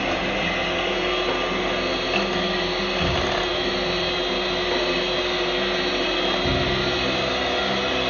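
Electric hand mixer running steadily, its beaters whisking raw eggs in a glass bowl.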